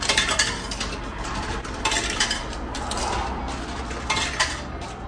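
100-yen coins fed one at a time into a retro udon vending machine, each dropping through the coin mechanism: three drops about two seconds apart, over a steady low hum.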